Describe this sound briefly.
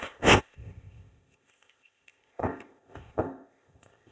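A deck of cards being shuffled by hand: a few separate snaps of the cards early.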